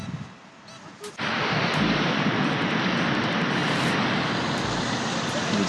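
Loud, steady street traffic noise that cuts in suddenly about one and a half seconds in, after a quieter opening.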